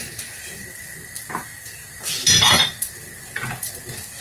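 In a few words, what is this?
frying pan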